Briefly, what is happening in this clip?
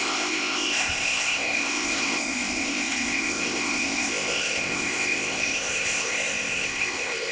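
Makita SP001G 40V XGT brushless plunge-cut circular saw with a 165 mm blade, ripping lengthwise along a 45 mm thick timber on its guide rail.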